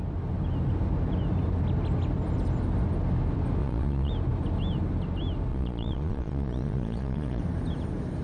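Steady low rumble of a vehicle driving, with birds chirping over it, including a run of four quick rising-and-falling notes about four seconds in. About six seconds in, a high, rapidly pulsing hiss joins.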